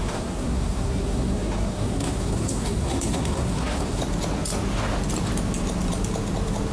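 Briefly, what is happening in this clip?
Scissors snipping through hair in short, irregular clicks, over a steady low hum.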